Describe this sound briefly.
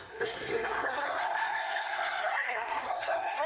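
High-pitched human voices, laughing and vocalizing in long gliding tones without clear words.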